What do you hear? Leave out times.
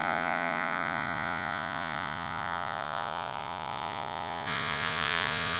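Powered paraglider (paramotor) engines and propellers running steadily at full power on the takeoff run, in a few separate shots.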